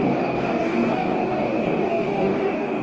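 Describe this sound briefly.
Yamanote Line electric train pulling into the platform, a steady rumble under its motor whine, which glides slowly down in pitch as the train brakes to a stop.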